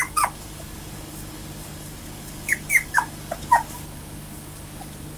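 Toy poodle puppy giving short high cries, each falling in pitch, in two runs of several: one at the start and another about two and a half seconds in.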